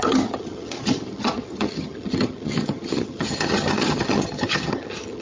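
Plastic lid being fitted and twisted onto a plastic water bottle, a string of faint, irregular clicks and taps of plastic on plastic.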